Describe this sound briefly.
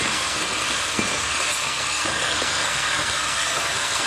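Automatic ball valve assembly machine running: a loud, steady hiss with frequent small irregular clicks and knocks from its moving parts.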